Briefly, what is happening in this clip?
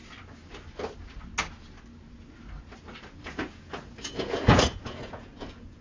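A person moving about a small room and handling things.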